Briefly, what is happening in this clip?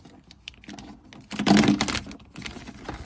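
Handling noise.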